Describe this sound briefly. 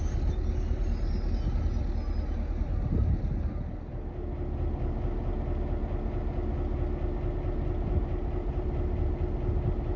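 Diesel locomotive engine running with a steady low rumble as the train moves past, passenger cars rolling along the track.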